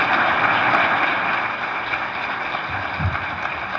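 Audience applauding, loudest at the start and easing slightly toward the end.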